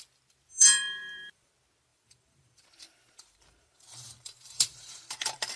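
Small toy car dropped into a plastic bowl about half a second in: a sharp clink that rings briefly. Light clicks and scrapes of toy cars being handled and set down follow near the end.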